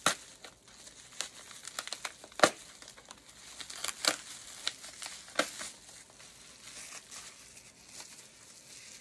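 Plastic bubble wrap crinkling and crackling as a roll of it is handled, with several sharp, louder crackles; the loudest comes about two and a half seconds in.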